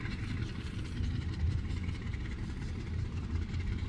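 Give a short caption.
Diesel locomotive engine running under load as the train pulls away, its low steady hum fading gradually.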